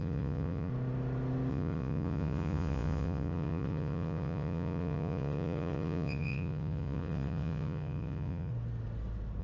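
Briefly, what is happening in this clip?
Hyundai Elantra N's turbocharged 2.0-litre four-cylinder heard from inside the cabin, pulling hard on a race track.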